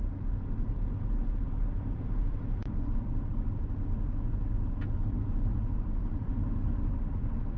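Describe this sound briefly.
Steady low rumble of a car driving, heard from on board, with a faint steady whine running through it and a few faint ticks.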